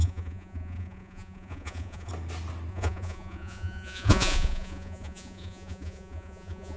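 Small handling knocks and clicks as an Ethernet cable is plugged in and tucked into an open solar inverter's enclosure, with one louder thump about four seconds in, over a steady low hum.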